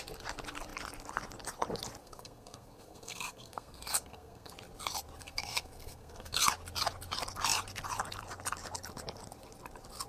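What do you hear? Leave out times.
A corgi crunching and chewing raw duck feet, the small bones cracking in a run of irregular, sharp crunches.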